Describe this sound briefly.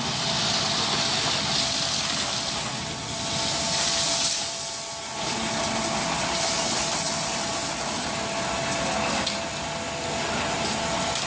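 Concrete mixer pump running steadily.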